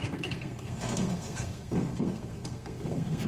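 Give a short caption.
Knocks and clatter of stage props being handled and set in place.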